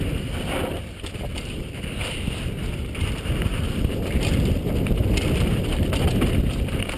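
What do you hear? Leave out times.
Wind rushing over a helmet-mounted camera's microphone together with mountain bike tyres rumbling and rattling over a dusty, rocky downhill trail, rising and falling with speed. A few knocks from bumps.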